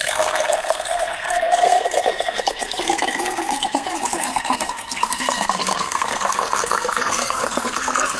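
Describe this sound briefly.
A drink being poured into a glass.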